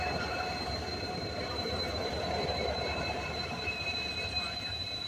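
Indian Railways WDG-4 diesel locomotives, with 16-cylinder two-stroke EMD engines, rolling slowly past close by: a steady low engine rumble with a steady high-pitched squeal over it.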